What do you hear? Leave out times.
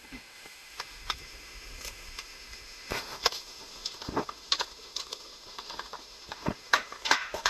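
A steel ladle scraping and clinking against an aluminium pot as cooked meat is tipped into simmering curry and stirred, with the curry sizzling.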